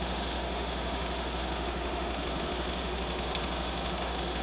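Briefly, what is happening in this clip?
Steady machine hum and whir with a low electrical-type hum under it, unchanging throughout.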